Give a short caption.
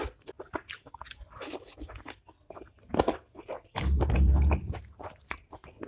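Close-miked chewing, lip smacking and wet mouth clicks of a person eating chicken roast and rice by hand, in quick irregular bursts.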